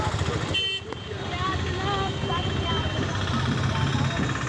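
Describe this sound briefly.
Busy street crowd noise: people's voices chattering over motor traffic, with several short vehicle-horn toots.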